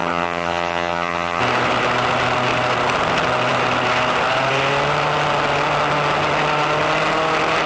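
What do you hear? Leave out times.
Vintage rear-engine racing go-kart's engine, heard from on board, running hard: its pitch climbs and drops back again and again as the kart accelerates and slows through the laps.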